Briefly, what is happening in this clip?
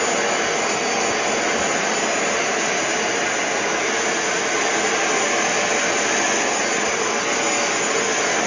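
Bissell ProHeat 2X Revolution Pet Pro upright carpet cleaner running steadily as it is pushed over carpet. Its motor gives a loud, even rush of air with a high whine on top.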